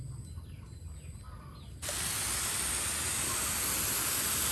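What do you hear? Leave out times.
Soft rustles and small clicks of hands working damp potting soil, with a few faint bird chirps.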